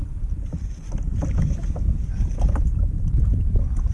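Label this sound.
wind noise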